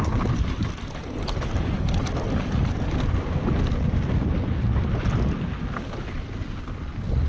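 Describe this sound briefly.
Mountain bike descending a dry, rocky dirt singletrack at speed: wind buffeting the camera's microphone over the rumble of tyres on dirt, with frequent knocks and rattles from the bike as it hits bumps.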